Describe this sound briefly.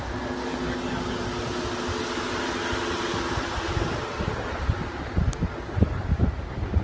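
Steady road and engine hum.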